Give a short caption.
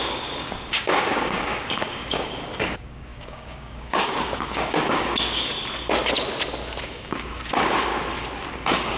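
Tennis rally on an indoor hard court.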